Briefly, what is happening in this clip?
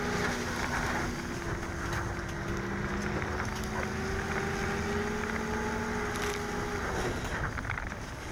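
Race car engine heard from inside the cab, running hard and steady around the track.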